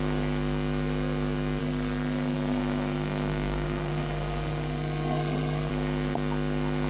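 Steady electrical mains hum with its overtones, and a single sharp click about six and a half seconds in.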